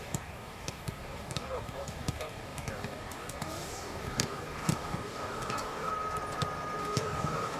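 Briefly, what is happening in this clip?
Footballs being kicked back and forth in a passing drill: many short, sharp, irregular thuds of boot on ball, with players' voices calling out over them.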